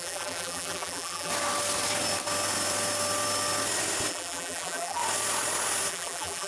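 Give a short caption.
Canister vacuum cleaner running steadily with a motor whine as its floor nozzle is worked over a laminate floor and rugs.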